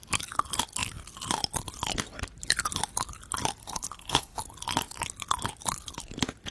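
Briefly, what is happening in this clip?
Close-miked chewing of dried fig: sticky, squishy mouth sounds dotted with small crunches of the fig's seeds.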